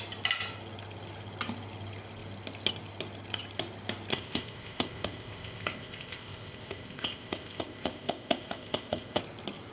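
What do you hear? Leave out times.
Metal fork clinking against the side of a stainless steel pot while stirring the liquid in it.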